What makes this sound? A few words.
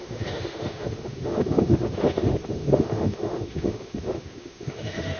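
wind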